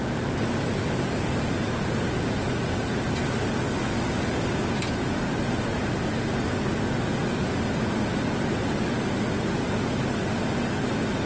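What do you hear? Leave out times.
A steady low drone of running machinery, even throughout, with a couple of faint clicks.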